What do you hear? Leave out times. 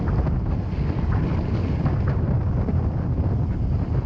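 Loud wind rush buffeting the camera microphone as a bicycle descends a steep road at high speed, steady throughout.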